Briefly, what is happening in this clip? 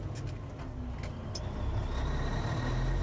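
Semi truck's diesel engine heard from inside the cab.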